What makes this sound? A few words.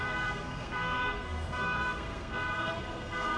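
tones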